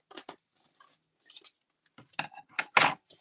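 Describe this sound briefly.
Scissors snipping through paper in a quick run of short cuts, trimming a collage piece.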